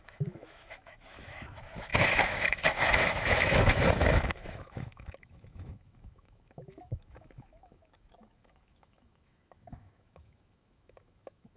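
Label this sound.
water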